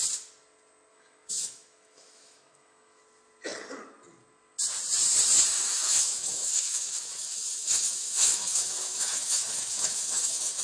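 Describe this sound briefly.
Compressed-air blow gun hissing in blasts.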